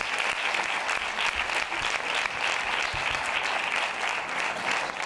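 Audience applauding, a steady patter of many hands clapping that thins out near the end.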